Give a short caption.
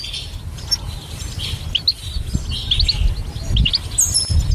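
European goldfinch singing: a continuous stream of high, quick twittering chirps and trills.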